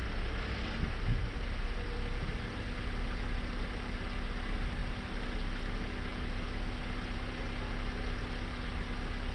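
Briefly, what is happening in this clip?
Nissan NT400 Cabstar's diesel engine running the Isoli PT160 boom lift's hydraulics.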